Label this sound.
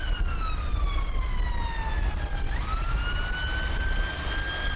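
siren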